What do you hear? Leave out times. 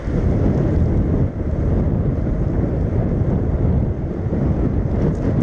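Wind noise buffeting the microphone of a camera on a moving bicycle: a loud, steady rushing.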